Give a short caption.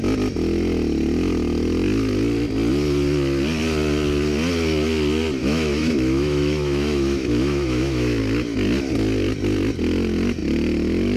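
Dirt bike engines running.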